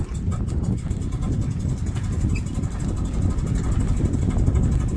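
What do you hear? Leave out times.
Wind buffeting the microphone on an open sailboat deck, an uneven, gusty low rumble.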